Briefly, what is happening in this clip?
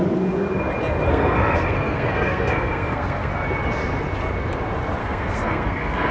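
Aircraft engine noise.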